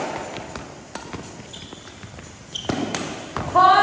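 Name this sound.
badminton racket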